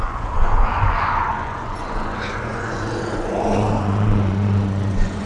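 Low rumble and bumps of wind and handling on the microphone outdoors, then a steady low hum of a motor vehicle's engine running from about two seconds in.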